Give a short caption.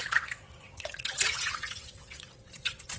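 Water splashing and dripping as wet hands are worked over the face, with scattered small clicks.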